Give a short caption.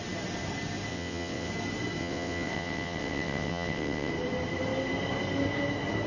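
Greater Anglia electric multiple unit pulling out of the platform.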